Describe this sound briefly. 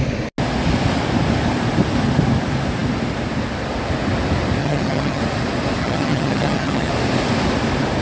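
Sea waves surging and breaking over granite shore rocks, a continuous rushing wash of surf.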